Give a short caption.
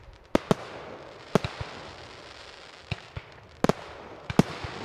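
Aerial firework shells bursting.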